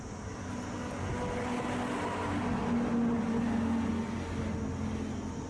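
A motor vehicle passing by: engine noise that builds, is loudest about two and a half seconds in, then fades.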